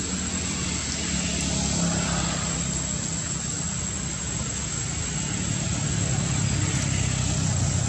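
Outdoor ambience: a steady, high-pitched insect drone held on one note over a low, even rumble like distant traffic, a little louder near the end.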